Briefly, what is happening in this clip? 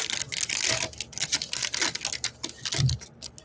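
Foil wrapper of a 2020 Topps Fire baseball card pack being torn open and crinkled in the hands as the cards are pulled out.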